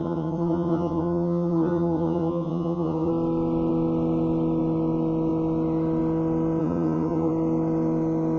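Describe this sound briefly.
2004 Honda CBR1000RR Fireblade's inline-four engine running through a Jardine titanium exhaust, cruising at a steady speed, its note holding one constant pitch.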